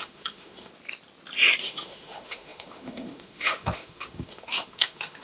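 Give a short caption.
Mouth-close chewing of crispy pata, deep-fried pork knuckle, with sharp, irregular crunches of the crackling skin between softer chewing.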